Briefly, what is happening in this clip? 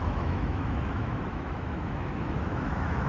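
City street traffic noise: a steady wash of passing road vehicles.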